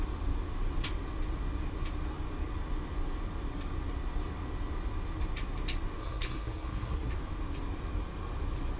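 Steady low hum of a Laddomat wood-boiler charging unit with its circulation pump running, with a faint steady whine and a handful of irregular light ticks.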